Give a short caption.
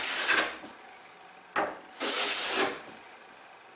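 Quangsheng No.62 low angle jack plane pushed along a wild-grained softwood board in about a dozen strokes, each a rasping hiss of the blade lifting a shaving.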